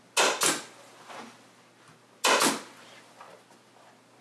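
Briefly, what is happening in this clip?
Staple gun firing staples through the canvas grid cover into the table's edge.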